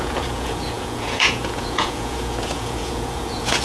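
Two sharp light taps about half a second apart, with a fainter one near the end, made while a paper bag is handled over a low steady hum of room tone.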